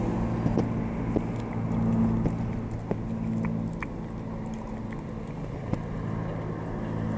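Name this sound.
dog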